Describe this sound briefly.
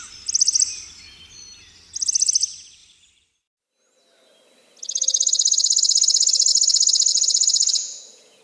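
Chipping sparrow calling and singing: a few high single chip notes, spaced farther apart as they go.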